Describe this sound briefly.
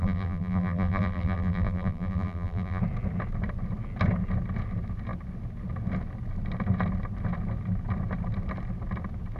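Steady low rumble with a faint hum above it and scattered small clicks and rattles: the vibration and wind noise of a camera moving along a dirt forest path.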